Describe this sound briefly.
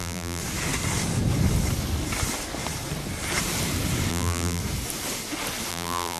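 Skis sliding and scraping over packed snow.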